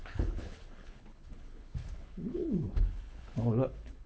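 Footsteps on a rubble-strewn floor, a few irregular low knocks and scuffs, with a short rising-then-falling vocal sound about two and a half seconds in.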